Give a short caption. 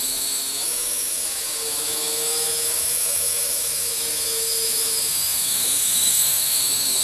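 Blade MQX micro quadcopter's four small motors and geared propellers whining in flight, the pitch rising and falling with throttle.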